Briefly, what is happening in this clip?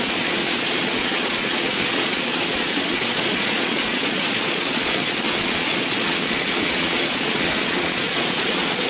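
Automatic cup counting and packing machine running: a steady mechanical clatter of rapid clicks over a continuous whir.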